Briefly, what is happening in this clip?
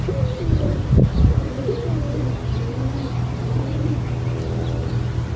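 Pigeons cooing, with faint chirps of small birds over a steady low hum.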